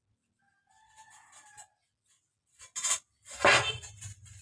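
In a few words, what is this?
rooster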